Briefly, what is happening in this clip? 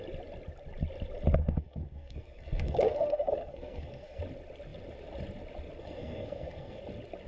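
Muffled water sloshing and gurgling heard through a GoPro's waterproof housing underwater, with several low thumps and bubbly bursts as the camera moves through the water.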